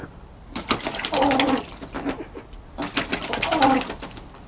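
An American crow bathing and giving two low, coo-like rattling calls, each about a second long, at about one and three seconds in, with water splashing in the tub.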